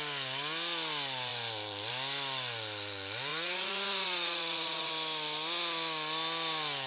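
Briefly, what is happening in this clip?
Chainsaw running at high revs and cutting into a burr oak log, its engine pitch sagging under load several times and recovering.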